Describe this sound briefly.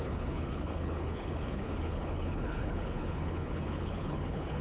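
Heavy diesel container trucks and road traffic passing, a steady low engine drone with tyre and road noise.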